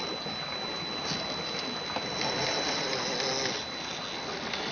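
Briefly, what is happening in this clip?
Steady rush of flowing stream water, with the electric motor and geared drivetrain of an Axial SCX10 III RC rock crawler whining in changing pitch as it crawls over boulders.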